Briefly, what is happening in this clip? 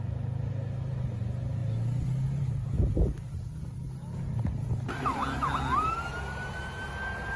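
Jet airliner landing: a low engine rumble builds as it comes in on approach.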